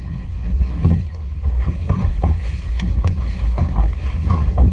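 Water rushing and splashing along the hull of a Hawaiian outrigger canoe under way, with short splashes about twice a second as the paddles dig in. A heavy low rumble of wind on the microphone runs under it.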